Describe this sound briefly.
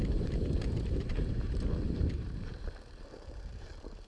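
Mountain bike riding fast down a rough forest trail: a dense rumble of tyres over rocks and roots.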